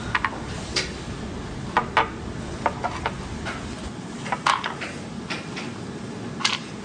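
Painted wooden knobless cylinders being lifted from their wooden box and set down one at a time on a wooden table: a string of irregular light knocks and clicks.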